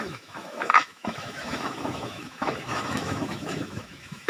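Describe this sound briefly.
Irregular rustling and scraping as waste is raked off a garbage truck.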